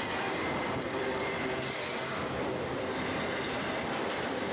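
BNSF double-stack container train's well cars rolling past close at speed: a loud, steady rush of wheels on rail, with a faint thin squeal running through it.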